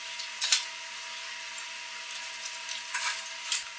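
A few sharp metal clinks as hand tools and fender hardware are handled, over a steady hiss with a faint hum.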